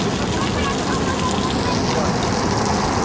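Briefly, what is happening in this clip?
Water of a stone fountain splashing steadily into its basin.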